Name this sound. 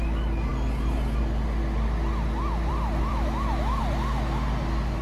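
siren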